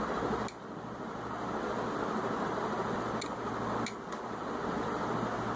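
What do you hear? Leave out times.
Six sharp, separate clicks at irregular intervals from the small tactile push-buttons on a dsPIC development board being pressed, over a steady background hiss.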